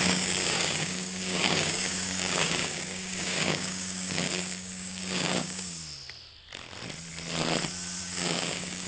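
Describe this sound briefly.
Wild Badger 40-volt cordless string trimmer running at full speed, its spinning line cutting grass and weeds with a high hiss and irregular ticks.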